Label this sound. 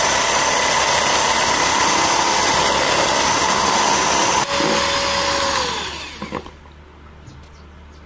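hand mixer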